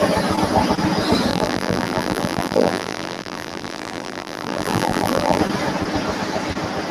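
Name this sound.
sewing machine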